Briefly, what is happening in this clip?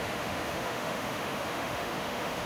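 River water pouring over a weir.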